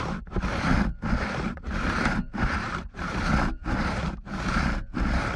Forest Garden, UK - 2-person crosscut
2 June, 19:58